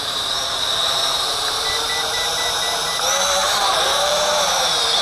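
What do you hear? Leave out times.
ZC Toys Z1 quadcopter's motors and propellers whining in flight.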